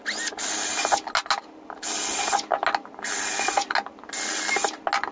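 A Makita cordless drill boring holes through a pine cleat, running in about five short bursts with brief pauses and a few light clicks between them.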